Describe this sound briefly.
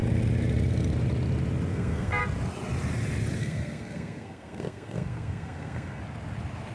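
A group of motorcycles running past in a low rumble.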